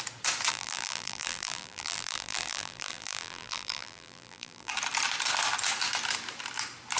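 Precisa 102-1 mechanical adding machine, cover off: a run of sharp key clicks as a number is entered. Then the crank handle is pulled, bringing a dense clatter of the working mechanism and one loud snap near the end with a brief metallic ring.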